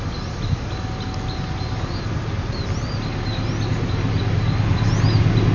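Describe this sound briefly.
Low engine rumble of an approaching diesel train, growing steadily louder, with birds chirping over it.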